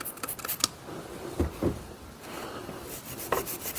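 A trigger spray bottle squirts Windex onto a rusty axe head a few times, and there are two soft knocks a little before halfway. Then 0000 steel wool starts scrubbing the wet steel in quick back-and-forth strokes about two and a half seconds in, taking off surface rust.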